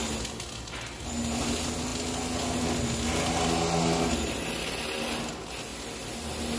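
Flux-cored arc welding on carbon steel: the welding arc hissing and crackling steadily, with a brief drop in level just under a second in.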